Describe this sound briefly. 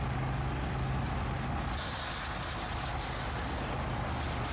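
Caterpillar diesel crawler tractor's engine running steadily as it pushes dirt with its front blade.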